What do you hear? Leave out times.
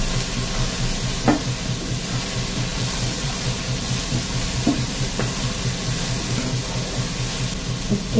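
Sprouted moong and chana sizzling as they stir-fry in a frying pan.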